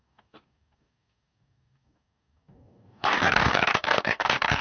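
Bang snaps (throw-down poppers) going off under a slowly rolling car tyre. They fire in a dense, rapid volley of sharp cracking pops lasting about two seconds, with one last pop near the end.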